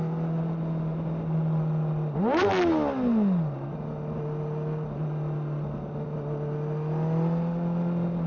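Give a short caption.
Kawasaki ZX-6R's inline-four running through a Yoshimura undertail exhaust.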